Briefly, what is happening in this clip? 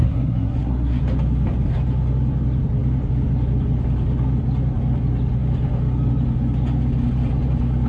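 Jagdpanther tank destroyer's Maybach HL230 V12 petrol engine running under load as the tank climbs the ramps onto a low-loader trailer.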